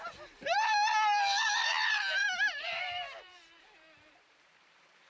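A man's long, high-pitched scream, wavering in pitch, starting just under a second in and trailing off after about three seconds, leaving only faint outdoor background.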